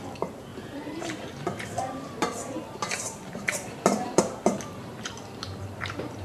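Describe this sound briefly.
Metal spoon clinking and scraping against a stainless steel mixing bowl while scooping and mixing bibimbap.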